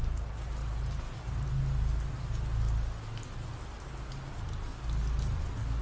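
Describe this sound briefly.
Steady rain falling, with scattered patter of individual drops and a low rumble underneath.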